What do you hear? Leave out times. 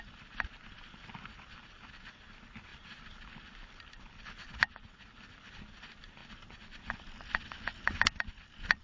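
Mountain bike ridden over a dirt trail: a steady rush of tyres on dirt, with rattling clacks and knocks as the bike rolls over roots and bumps.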